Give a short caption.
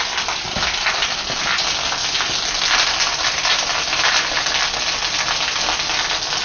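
Water splashing at a small waterfall.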